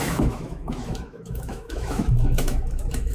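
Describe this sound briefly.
Box cutter scoring and slitting packing tape on a cardboard box, with irregular clicks, scrapes and cardboard rustling.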